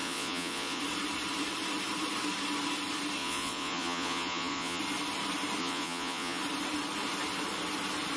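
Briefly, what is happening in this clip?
Large vertical band saw ripping lengthwise through a thick timber slab. It is a loud, unbroken hiss over a constant hum of the running machine.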